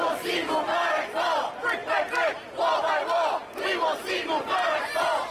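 Crowd of protesters chanting a slogan together in unison, many voices shouting in a steady repeated rhythm.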